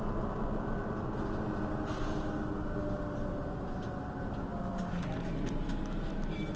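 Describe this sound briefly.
Mercedes-Benz Citaro Facelift city bus running, its engine and drivetrain note rising and falling in pitch several times over a steady low rumble.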